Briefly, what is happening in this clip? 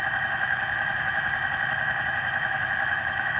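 Motorcycle engine idling steadily. The sound grows brighter.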